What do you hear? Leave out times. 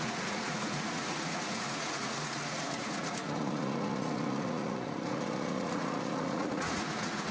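Model CS 5 electric single-shaft shredder running steadily while it shreds waste rubber inner tubes: a continuous loud mechanical grinding over a motor hum.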